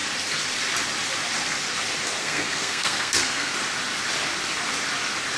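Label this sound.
frying meat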